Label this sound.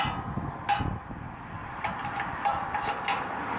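exhaust pipe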